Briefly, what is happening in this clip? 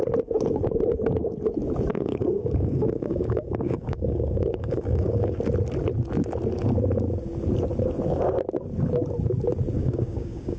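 River water heard through a submerged camera: a muffled, steady rush with a constant low drone, broken by many sharp clicks and knocks of sand and gravel being stirred as a hand fans and digs into the riverbed.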